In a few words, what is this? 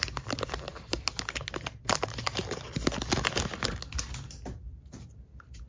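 foil wrapper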